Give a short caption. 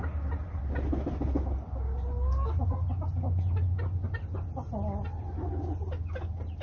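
Chickens clucking softly in short calls, with scattered light clicks and a steady low hum underneath.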